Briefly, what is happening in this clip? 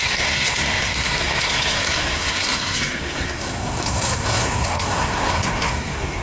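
LGB Draisine 2001 G-scale model handcar running along garden-railway track: its motor and gears whirr, with many small clicks from the wheels on the rails.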